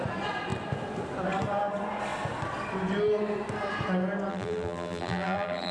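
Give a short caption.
Basketball bouncing on a hard indoor court during play, in a large echoing hall, with players and onlookers calling out.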